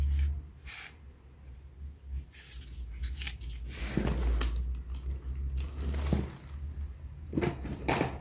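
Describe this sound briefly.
Hard plastic toys handled and set down on a cloth-covered surface.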